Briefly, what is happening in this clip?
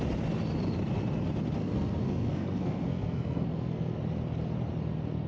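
Honda Click 125i scooter's single-cylinder engine running hard and steady at road speed, with wind noise on the camera. It is a stress-test run after the loose crankshaft nut on the drive face was re-tightened.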